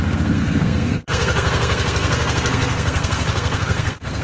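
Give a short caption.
A small engine running steadily at idle, with a few brief dropouts.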